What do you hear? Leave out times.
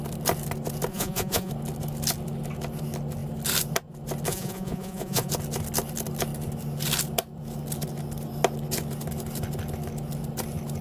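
Wax paper crinkling and crackling and nitrile-gloved hands pressing and working a lump of modelling clay, giving many sharp clicks and scrapes over a steady low hum.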